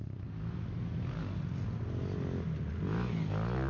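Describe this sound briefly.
Youth race ATV engine heard from on board, running hard through a trail with its pitch rising and falling as the throttle opens and closes.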